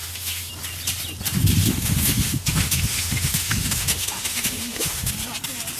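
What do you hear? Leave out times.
A horse walking on a sandy arena, hoofbeats soft on the sand.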